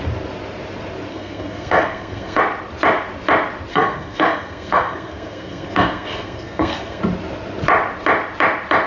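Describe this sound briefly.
Chef's knife slicing a courgette into thin slices on a wooden chopping board.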